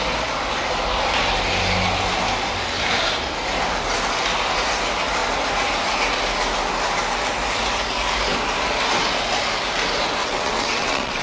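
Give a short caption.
Märklin model train running along its track, a steady rolling whir of motor and wheels.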